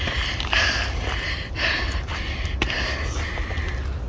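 Hard breathing of a hiker climbing steep stone steps, a breath about once a second, with a steady low wind rumble on the microphone.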